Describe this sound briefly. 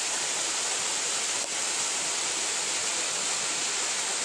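Waterfall pouring steadily: an even, unbroken rush of falling water, mostly a bright hiss.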